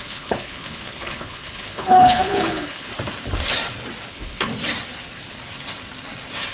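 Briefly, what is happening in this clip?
Pad Thai rice noodles and broccoli sizzling in a steel wok while a metal spatula stirs and scrapes against the pan, with scattered scraping clicks.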